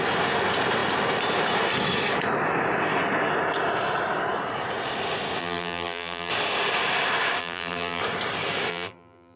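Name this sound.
gas torch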